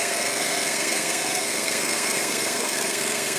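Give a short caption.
Small engine running steadily at one constant speed, as a portable petrol water pump does while draining a ditch.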